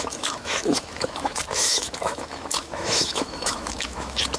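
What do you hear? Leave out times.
Close-miked eating: biting and chewing soft braised donkey hoof meat, with many short smacking clicks of lips and mouth.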